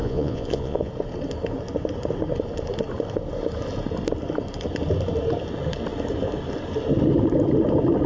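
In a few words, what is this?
water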